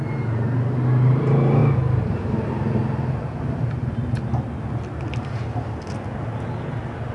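A motor vehicle's engine running close by, growing louder to a peak about one and a half seconds in and then easing off over a steady low hum. Light clicks and rustles of lettuce leaves being picked by hand come in later.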